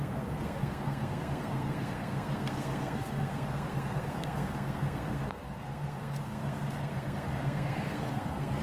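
Steady road-traffic noise with a low droning hum, which drops out for about a second a little past the middle, and a few faint ticks.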